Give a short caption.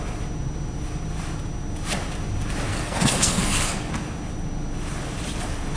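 Heavy judo gi cloth rustling and brushing as two judoka grip and pull at each other, with a few short scuffs.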